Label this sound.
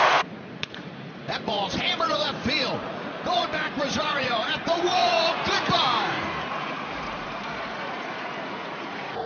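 crowd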